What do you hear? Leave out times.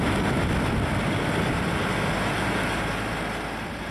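Heavy road traffic with trucks running close by: a loud, steady engine-and-tyre noise that swells and eases several times.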